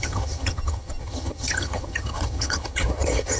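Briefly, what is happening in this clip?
Close-miked chewing of spicy braised beef bone marrow, with irregular wet smacks and crunchy clicks from the mouth, over a steady low hum.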